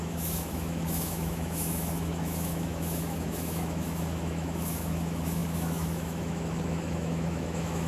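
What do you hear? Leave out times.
Straw broom sweeping over a terrazzo floor in short, repeated swishes, over a loud steady low hum from some machine.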